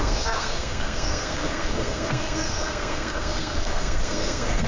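Insects buzzing outdoors, with a short high call repeating about once a second and a few light knocks.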